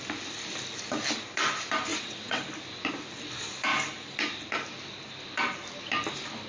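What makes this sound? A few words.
stirring pan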